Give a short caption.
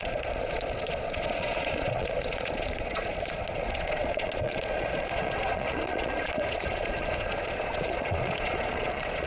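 Underwater sound: a steady, muffled rush of water with many scattered sharp clicks and crackles.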